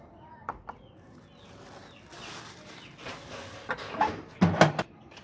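Rustling and scraping of handled things, then a cluster of loud knocks and clanks a little after three and a half seconds in as the hinged lid of a sheet-metal storage box is lifted.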